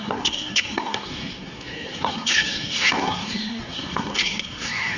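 Tennis ball on a hard court: a run of sharp, irregular hits of the ball on racket strings and bounces on the court, with short squeaks of tennis shoes on the court surface.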